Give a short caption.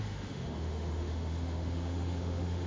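Motorbike engine running steadily while riding, its low note shifting up and down several times as the throttle changes, over a steady rush of wind and road noise.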